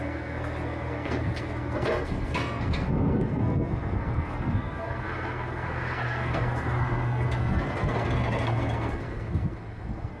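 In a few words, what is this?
engine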